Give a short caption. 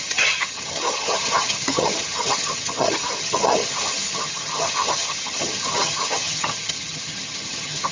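Chopped onion and tomato sizzling in hot olive oil in a pot as they are sautéed, with a wooden spoon scraping and clacking against the plate and pot in many short knocks as the ingredients are pushed in and stirred.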